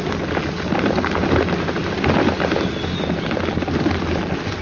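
Riding noise on a touring bicycle: tyres rolling along the path with frequent crackles and rattles over a steady low rumble of wind on the microphone.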